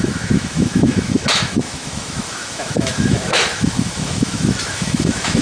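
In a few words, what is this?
golf shot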